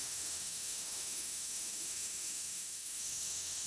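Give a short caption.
DeVilbiss paint spray gun with a 1.4 tip hissing as compressed air atomises single-stage paint.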